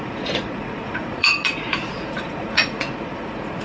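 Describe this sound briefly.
White ceramic soup spoon clinking against a glass bowl of ginger soup as it is scooped: a scattering of light clinks.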